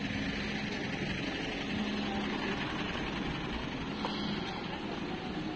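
A motor vehicle engine running steadily, its low hum fading about three and a half seconds in over a steady background rush.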